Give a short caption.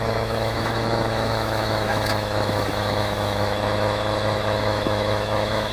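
Battery-powered electric snow blower running steadily while it throws snow.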